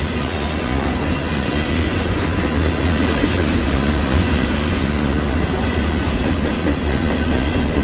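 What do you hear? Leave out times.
Freight train's cars rolling past: a steady rumble of steel wheels on the rails with clatter over the rail joints.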